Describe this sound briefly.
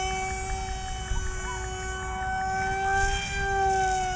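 RC model jet's motor whining in flight.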